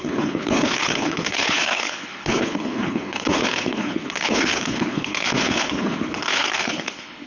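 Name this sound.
firework cake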